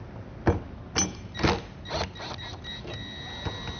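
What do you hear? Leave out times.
A few light knocks.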